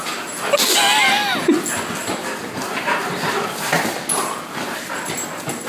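A dog gives one loud bark about half a second in that runs into a short, wavering whine. Throughout, there is a light scatter of dogs' feet and claws scrambling on a hardwood floor as they play chase.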